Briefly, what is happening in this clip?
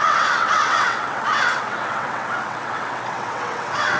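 Crows cawing over and over, several birds calling over one another in runs of calls with short lulls between.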